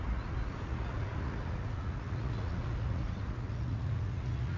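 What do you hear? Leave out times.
Road traffic noise.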